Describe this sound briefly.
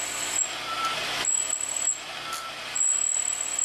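Bridgeport milling machine drilling cast aluminium with a 5/8-inch drill bit, the spindle running a little fast for this drill.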